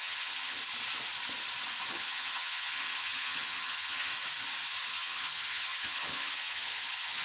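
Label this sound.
frying food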